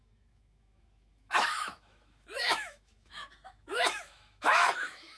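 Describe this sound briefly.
A man's exaggerated, vocal sneeze brought on by a twisted tissue in his nostril.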